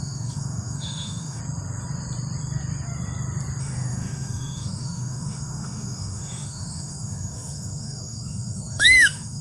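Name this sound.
insects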